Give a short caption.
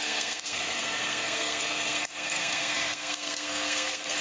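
Atlas wheeled felling excavator running steadily, its engine and hydraulics humming while the felling head handles a felled tree, with repeated cracking and snapping of branches and wood.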